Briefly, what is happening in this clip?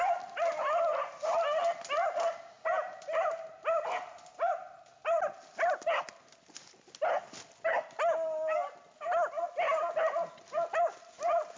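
Beagles baying on a rabbit's scent track: a steady run of short, high, repeated yelping calls from several hounds.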